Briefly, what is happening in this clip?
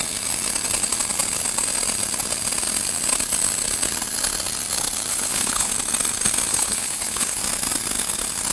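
Miller RMD short-circuit MIG arc welding the downhill root pass on P91 chrome pipe, a steady, even crackle that runs without a break.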